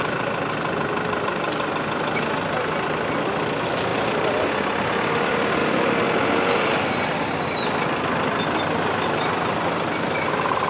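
Steady outdoor road traffic noise, swelling slightly as a vehicle passes about five and a half to six and a half seconds in.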